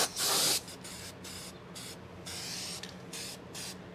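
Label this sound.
air blow gun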